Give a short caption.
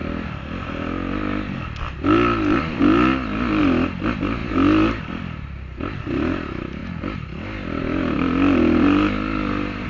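Dirt bike engine revving up and down over and over as it is ridden along a rough trail, the throttle opening and closing.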